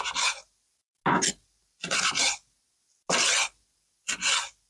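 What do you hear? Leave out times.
Kitchen knife slicing a red sweet pepper into strips on a wooden cutting board.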